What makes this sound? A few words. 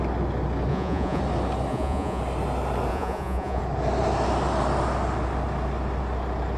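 highway traffic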